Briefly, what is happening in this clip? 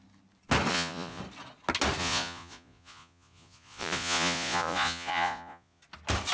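Glass breaking: about a dozen loud shattering crashes, some in quick runs of two or three, as the glass in a microwave oven's door breaks. A faint low hum sits in some of the quiet gaps.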